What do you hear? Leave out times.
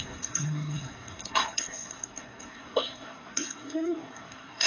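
Wet squishing of raw meat pieces being mixed by hand in thick white batter.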